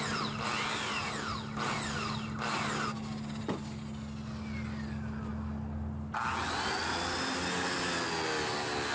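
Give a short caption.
Handheld polisher spinning a white airway finishing buff while a bar of green aluminum oxide compound is pressed against it to load the buff, its pitch falling several times.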